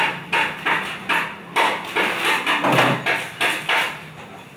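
Repeated knocking, sharp hits at about three a second that thin out near the end.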